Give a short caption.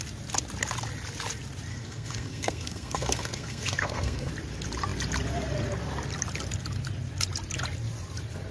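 Chunks of dry red dirt crumbled by hand, with many gritty crackles as pieces break off and clumps splashing into a tub of watery red paste, over a steady low rumble.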